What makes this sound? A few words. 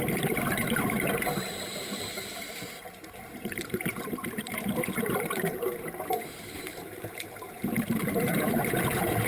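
scuba bubbles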